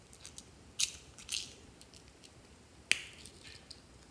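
Small plastic orange-slice cases handled and snapped open: a few sharp plastic clicks, the loudest about three seconds in.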